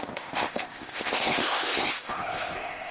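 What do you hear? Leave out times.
Opinel folding knife cutting raw chicken on a wooden cutting board: scraping strokes with bursts of rustling.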